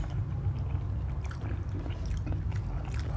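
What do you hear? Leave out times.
Eating by hand: chewing, and small wet clicks of fingers mixing rice and mutton curry on steel plates, over a low steady hum.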